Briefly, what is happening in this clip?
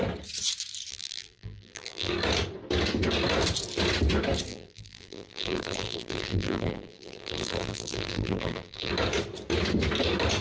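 Pound coins fed one after another into a JPM Red Hot 6 fruit machine's coin slot, clinking and clattering through the coin mechanism as the credit builds. Coins also rattle in the hand and cup between drops. The sound comes as an uneven run of quick clatters with brief pauses.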